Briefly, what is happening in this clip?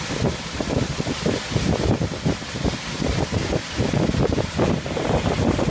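Wind buffeting the microphone on an open motorboat under way, over a steady rush of water along the hull; the loudness surges and dips with the gusts.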